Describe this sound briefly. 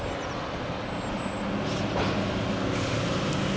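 A diesel train passing.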